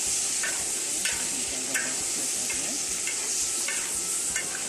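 Prawns sizzling in hot oil in a large metal wok, stirred with a metal spatula that scrapes against the wok about every half second over a steady frying hiss.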